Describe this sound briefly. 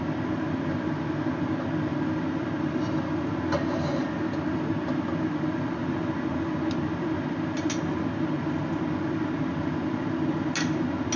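Steady low mechanical hum at the stove.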